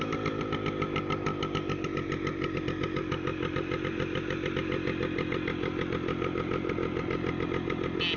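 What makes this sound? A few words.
motorcycle engine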